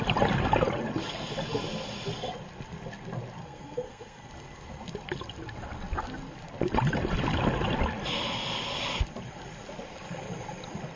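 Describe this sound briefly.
Scuba diver breathing through a regulator underwater.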